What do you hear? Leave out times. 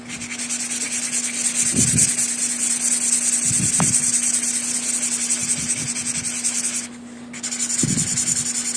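Red felt-tip marker scratching back and forth over paper while coloring in an area, stopping briefly a few times as the tip lifts. Some soft low thumps are heard along with the strokes.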